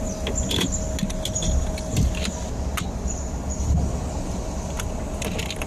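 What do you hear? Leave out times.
Plastic dashboard trim of a Chevrolet Cruze being pried off around the factory radio with a plastic pry tool: scattered clicks and snaps as the clips let go, and plastic knocking and rattling as the panel and radio are handled.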